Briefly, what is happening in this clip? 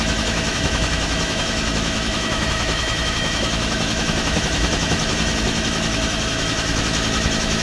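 Helicopter in flight, heard from the cabin with the door open.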